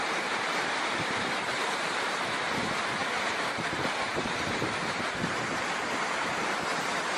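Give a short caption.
Hurricane wind and driving rain making a loud, steady rush, with gusts buffeting the phone's microphone.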